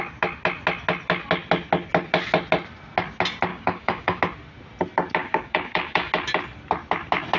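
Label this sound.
tile tapping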